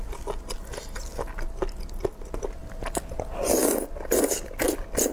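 Close-miked eating of thick noodles in chili oil: small wet chewing clicks, then from about three and a half seconds in several loud slurps as the noodles are sucked in.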